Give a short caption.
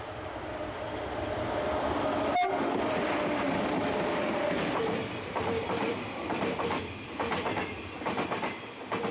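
Class 18E electric locomotive approaching and passing close by.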